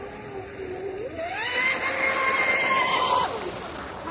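Electric RC boat's motor whining, rising in pitch about a second in as it speeds up, held high, then dropping back near the end as the throttle eases.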